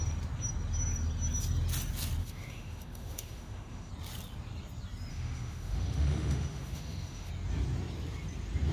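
Outdoor background: a steady low rumble that swells twice, with a few faint bird chirps and light clicks, and a thin high steady tone for about two seconds near the start.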